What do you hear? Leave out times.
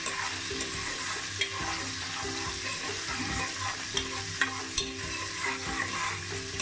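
Chopped garlic, onion and green chillies sizzling in hot oil in a metal pot, stirred with a steel spatula that scrapes and clicks against the pot again and again. The aromatics are being fried until fragrant.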